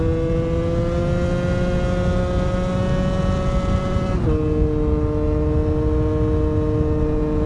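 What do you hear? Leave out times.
KTM EXC 125's two-stroke single-cylinder engine running hard at high revs.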